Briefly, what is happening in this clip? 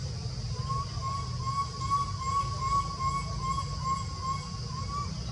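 Forest ambience: a steady high insect drone.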